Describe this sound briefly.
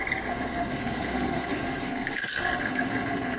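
Metal lathe running with a steady machine hum while a single-point tool turns a steel bar. A high-pitched cutting whine comes and goes.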